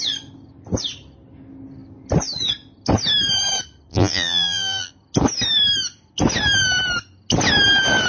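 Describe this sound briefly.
Otter calling with high-pitched squealing chirps, each falling in pitch.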